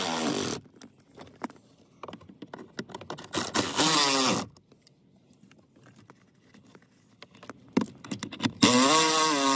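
Small electric screwdriver running in the new blower motor's three mounting screws: three short whirring runs, the pitch rising and falling as each screw takes load. The first run ends about a second in, the second comes around four seconds in and the third near the end, with light clicks of handling between.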